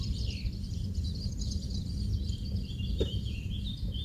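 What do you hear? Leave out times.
Food frying in oil in a pan, sizzling as a spatula stirs it, with birds chirping in the background.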